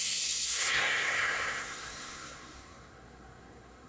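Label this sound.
subway train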